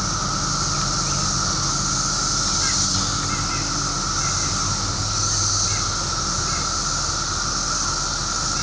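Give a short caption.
Chorus of 17-year periodical cicadas: a steady drone held at one pitch.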